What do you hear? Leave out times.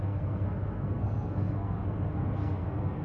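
Steady low hum and faint hiss of a quiet room.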